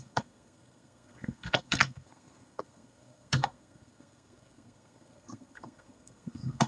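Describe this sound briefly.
Computer keyboard keys pressed in short irregular clusters of clicks, with quiet gaps between.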